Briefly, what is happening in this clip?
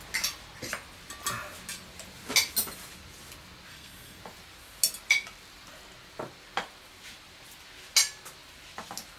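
Knife and fork clinking and scraping on a porcelain plate while eating, in irregular separate clinks, some with a short bright ring.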